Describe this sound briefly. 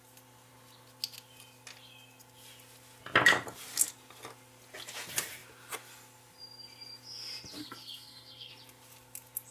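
A steel pick prying and scraping at a soldered-on metal shield cover on a small circuit board, with scattered clicks, light metallic clinks and short scratchy squeaks.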